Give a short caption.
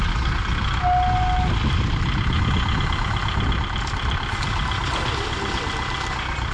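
Diesel engines of a tractor grab loader and an E-taen farm truck running steadily in a low rumble while sugarcane is loaded.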